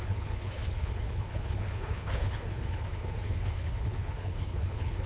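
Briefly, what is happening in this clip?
Steady low rumble of the MV Seaventure's engines and machinery heard on deck while the ship cruises slowly, with a faint steady whine above it.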